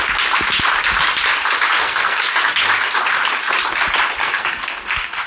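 Audience applause, beginning at once and dying away near the end.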